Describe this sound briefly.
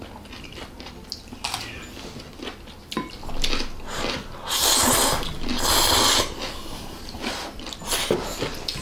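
Mukbang eating sounds of Chapagetti instant black-bean noodles: several loud slurps of noodles, with chopsticks and spoons clinking against glass bowls and a metal pan.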